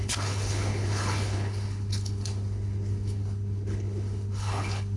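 A sharp click near the start as jumper-lead clamps are put on a car battery's terminal to power a bench-tested starter motor, then a faint steady low hum.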